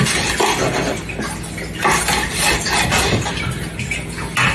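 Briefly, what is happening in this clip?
A long slicing knife saws through the crusty bark and meat of smoked beef short ribs on a wooden cutting board, with scattered sharp knocks of the blade against the board.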